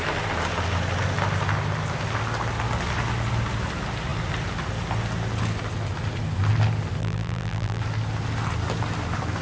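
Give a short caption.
Porsche 911 flat-six engines running at low revs as several cars roll slowly past one after another, a steady low rumble that swells and eases gently.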